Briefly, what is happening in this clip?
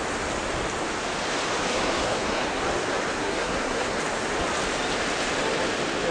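Sea surf breaking and washing up the beach.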